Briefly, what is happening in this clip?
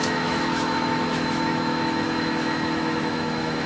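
B&M 20-AR-10 twin-rotor warning siren sounding a steady chord of several tones, its pitch holding nearly level.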